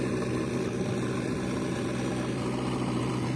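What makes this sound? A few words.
diesel engine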